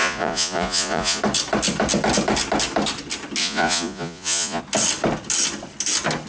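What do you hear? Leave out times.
Hand ratchet wrench clicking in quick runs as a bolt is loosened with back-and-forth strokes.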